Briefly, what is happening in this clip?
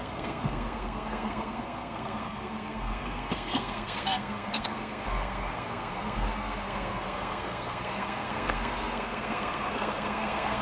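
Low steady rumbling drone with irregular deep throbs, the tense background ambience of a film scene.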